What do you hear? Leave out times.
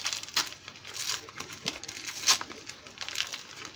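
Paper wrapping held with tape being crumpled and torn off by hand, in irregular crinkles and rips as a wrapped lock is unwrapped.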